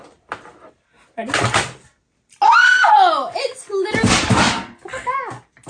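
Young women's voices: a loud, high exclamation with a bending pitch about two and a half seconds in, then a loud breathy burst and a short laugh-like sound near the end.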